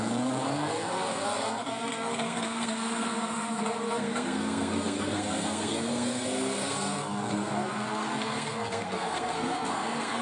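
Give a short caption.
Several small race car engines running hard around a figure-8 track, overlapping, their pitch rising and falling over and over as the cars accelerate, lift and pass.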